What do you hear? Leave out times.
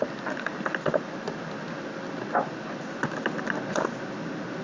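Computer keyboard typing in short, irregular runs of keystrokes with pauses between them.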